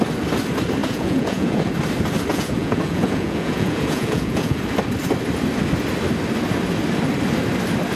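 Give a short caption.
Class 37 diesel locomotive's English Electric V12 engine running under power, a steady heavy drone heard from the coach right behind it, with wheel clatter over rail joints.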